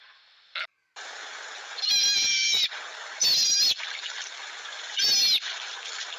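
Alpine marmots calling: four short, high-pitched squeaky calls about a second and a half apart, over a steady hiss.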